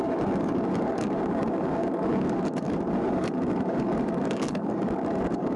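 Road-bike riding noise heard from a camera on a moving bicycle: wind rushing over the microphone and tyres rolling on asphalt, a steady rush with a faint hum and scattered small clicks.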